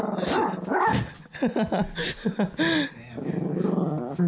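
Small black-and-tan dog growling and giving short yips and barks, then a long low growl from about the middle that ends in a falling whine.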